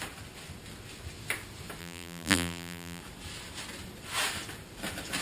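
Handling noises from putting aluminum sealing tape over the kiln's insulation edges: scattered rustling and crinkling, with one sharp knock about two and a half seconds in.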